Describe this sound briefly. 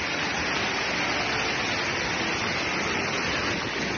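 Hail and heavy rain pelting down on the ground, a dense steady hiss.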